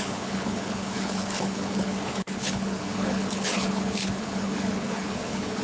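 A chef's knife crunches through a crisp, flaky baked crust on a plastic cutting board, giving several short crackling cuts. Under them runs a steady low mechanical hum of kitchen equipment.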